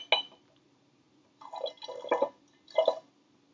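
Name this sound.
glass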